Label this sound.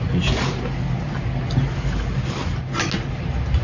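fork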